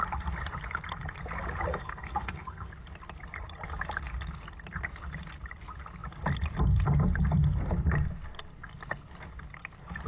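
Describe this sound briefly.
Paddling a Perception Pescador 12 sit-on-top kayak on calm water: the paddle blades dip and pull through the water with drips, light splashes and irregular small clicks.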